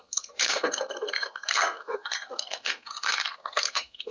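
Crinkling and rustling of an anti-static plastic bag, with cardboard packaging sliding and scraping, as a boxed circuit board is worked free; a quick run of irregular crackles.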